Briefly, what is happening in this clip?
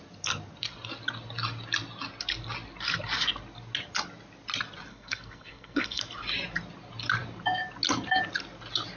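Close-miked eating: chewing and biting of Indian dishes such as tandoori chicken, egg noodles and biryani, with many sharp, irregular mouth clicks.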